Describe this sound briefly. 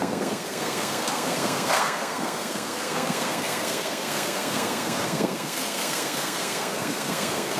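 Typhoon-force wind and wind-driven rain in a steady rush, with stronger gusts surging several times and buffeting the microphone.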